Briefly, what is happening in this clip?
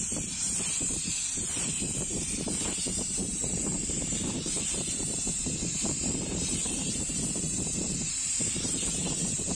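Steam cleaner wand hissing as it jets steam onto a fabric car seat, over a steady low rumble.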